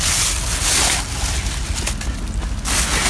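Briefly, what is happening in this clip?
Plastic rubbish bags crinkling and rustling as litter is picked up with long-handled litter tongs and dropped in.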